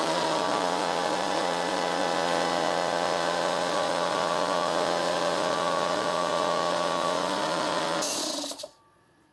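Bostitch oil-free pancake air compressor starting up and running loud and steady. About eight seconds in it is switched off, with a short hiss of air as it stops.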